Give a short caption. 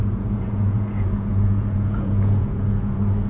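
A steady low mechanical hum, holding one pitch throughout.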